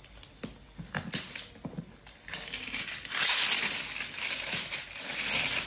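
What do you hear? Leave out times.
Plastic shrink wrap being torn and peeled off a cardboard gift box, crinkling and crackling.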